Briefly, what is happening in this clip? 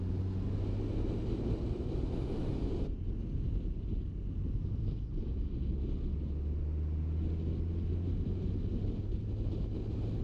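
Honda CB600F Hornet's inline-four engine running under way, its pitch rising and falling with the throttle.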